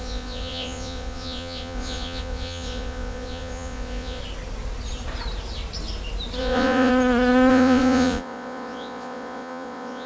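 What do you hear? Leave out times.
Honeybee buzzing close by.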